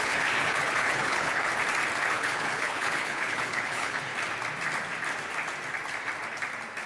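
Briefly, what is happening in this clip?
Audience applauding.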